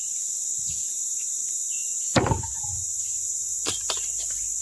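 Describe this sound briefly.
Steady high-pitched insect drone, with a few sharp knocks of a parang (machete) striking ulin wood.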